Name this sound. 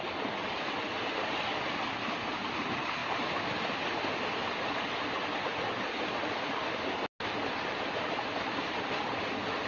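flowing water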